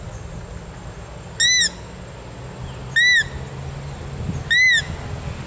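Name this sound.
deer call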